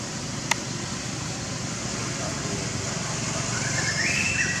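Steady low background rumble, with a sharp click a little under a second in and a short pitched sound rising in steps near the end.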